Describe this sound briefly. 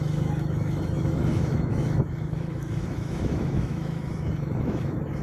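Motorcycle engine running steadily at low road speed, with road and wind noise, heard from on the bike.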